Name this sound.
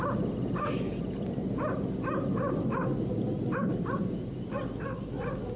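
animal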